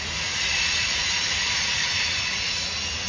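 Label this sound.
train wheels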